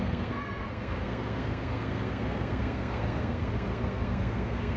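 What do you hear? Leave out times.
Engines of a procession of farm tractors (an International Harvester, John Deeres and an older Farmall) running at low speed as they drive past one after another.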